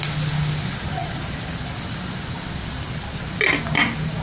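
Lard and chopped garlic sizzling softly in a cast-iron skillet as cassava flour is poured over them, an even light hiss. Two sharp knocks near the end, about half a second apart.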